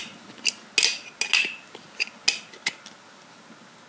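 Sharp metallic clicks and clinks of an adjustable wrench and tongue-and-groove pliers gripping and turning a brass fitting in a black malleable iron tee, about a dozen at irregular intervals, stopping about three seconds in.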